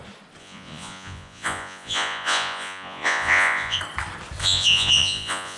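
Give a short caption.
Table tennis ball clicking sharply back and forth off bats and table in fast doubles rallies, in bursts with short quiet gaps between points.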